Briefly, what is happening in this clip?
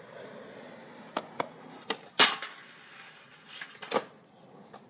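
Skateboard wheels rolling on concrete, with many sharp clacks of the board popping and landing on and around a kicker ramp and a flat rail. The rolling sound breaks off abruptly several times where clips are cut together.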